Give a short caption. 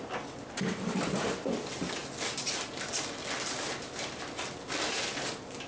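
Packaging wrap around a new camcorder crinkling and rustling as it is pulled open by hand, a run of irregular crackles.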